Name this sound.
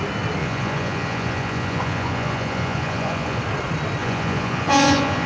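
vehicle horn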